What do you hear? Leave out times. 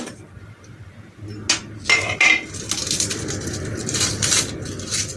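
Garlic cloves being peeled by hand: dry papery skins crackling and tearing, with small taps and clicks as cloves and skins drop onto a wooden chopping board.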